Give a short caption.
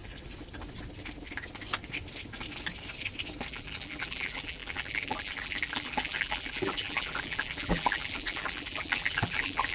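Hot oil with garam masala in a kadhai on a gas flame, crackling with scattered sharp pops.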